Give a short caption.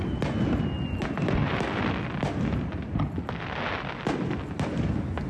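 Aerial fireworks display.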